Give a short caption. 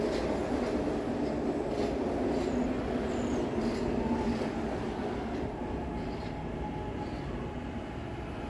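SEPTA Market-Frankford Line elevated train approaching and pulling into the station on the steel el structure.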